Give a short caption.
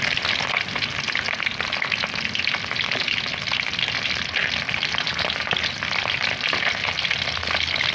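Whole yellowtail scad fish frying in hot oil in a wok.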